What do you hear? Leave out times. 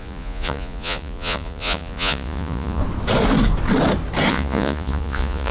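Close-miked irregular wooden clicks, knocks and rubbing from hand weaving and spinning tools: the wooden parts of a backstrap loom and a drop spindle twirling on a hard floor.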